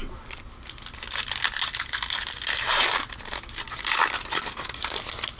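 Foil wrapper of a Panini Prizm baseball card pack being torn open and crinkled by hand: a dense run of sharp crackles and rustling that starts about a second in, is loudest a little after the middle, and stops near the end.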